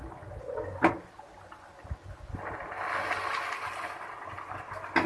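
Thick spinach gravy bubbling in a steel pot as a steel ladle stirs it. The ladle clinks sharply against the pot twice, about half a second in and near the end.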